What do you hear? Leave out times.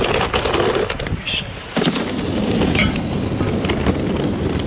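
Wind rumbling on the microphone of a handheld camera carried along a city street.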